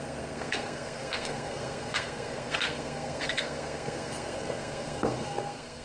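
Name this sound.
kitchen utensils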